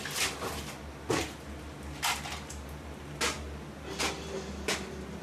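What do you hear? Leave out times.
Drum shells and their metal hardware of a nesting travel drum kit knocking and clunking as the drums are handled and fitted inside one another by hand.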